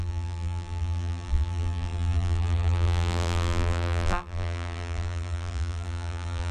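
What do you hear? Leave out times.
Motor vehicle on a wet road.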